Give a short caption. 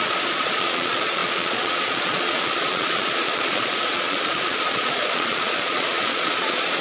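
Curtain waterfall and the river rapids below it rushing in a loud, steady, unbroken wash of falling and flowing water.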